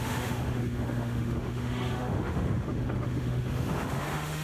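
Amphibious wheeled jetski's engine running with a steady low hum that steps up in pitch about four seconds in as it speeds up, with wind buffeting the microphone and water sloshing.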